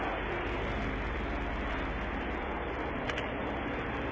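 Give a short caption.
An engine running steadily, a low hum under loud, constant rushing noise.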